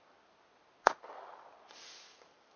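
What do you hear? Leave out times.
Shots from a six-shot fountain cake firework.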